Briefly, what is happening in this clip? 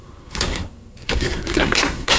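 Clear plastic blister packaging clicking and crackling as it is pried and flexed open by hand, in two spells of quick clicks with a short pause between.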